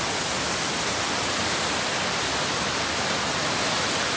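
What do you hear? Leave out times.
Steady rushing noise of a river in flash flood, muddy water racing at full spate, even and unbroken throughout.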